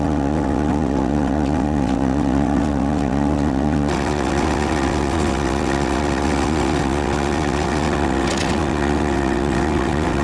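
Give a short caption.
A boat's engine running steadily at constant speed with a low, even hum.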